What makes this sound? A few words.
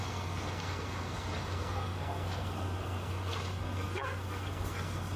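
dog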